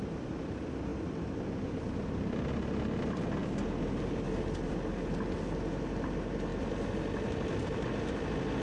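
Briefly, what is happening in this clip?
Nissan Navara pickup driving on snow-covered roads, heard from inside the cab: steady engine and road noise, with the engine note shifting a few times as the speed changes.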